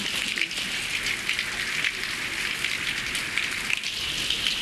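Heavy rain falling steadily onto a wet street and pavement, a dense even hiss of countless drops.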